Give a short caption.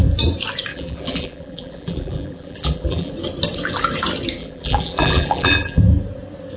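Wire whisk beating liquid in a glass mixing bowl.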